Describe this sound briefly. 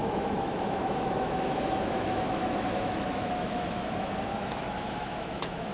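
Steady low rumbling ambience on an anime soundtrack.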